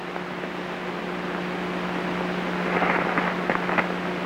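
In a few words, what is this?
knocks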